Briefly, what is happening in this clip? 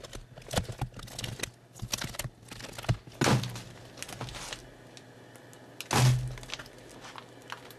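Old dark beeswax comb and wax foundation being pushed and broken out of a wooden hive frame with a long hand tool: a run of cracks, crunches and knocks.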